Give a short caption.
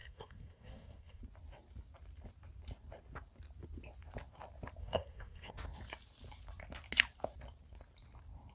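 Close-miked wet chewing of soft chocolate castella sponge cake with orange jam: many small sticky mouth clicks and smacks.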